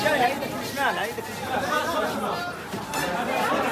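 Several people talking and calling over one another in Arabic: a busy babble of overlapping voices.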